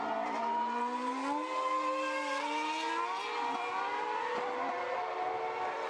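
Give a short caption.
Formula 1 cars' 2.4-litre V8 engines running on track.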